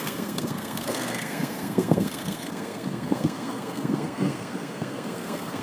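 Street traffic noise, a steady hum of cars on a city street, with a few brief knocks and rustles.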